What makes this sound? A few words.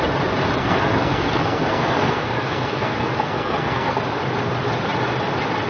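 ship engine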